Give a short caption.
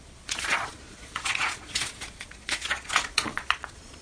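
Sheet of self-adhesive rhinestones being handled and the stones peeled off their plastic backing by fingernails: light crinkling and peeling crackles in scattered clusters.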